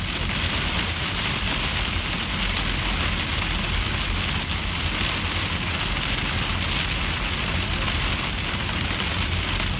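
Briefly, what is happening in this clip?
Rain pelting the roof and windshield of a moving car, heard from inside the cabin as a steady dense patter over the low rumble of the car on the road.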